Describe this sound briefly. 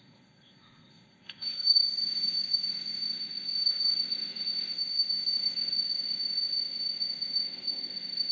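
Birds chirping.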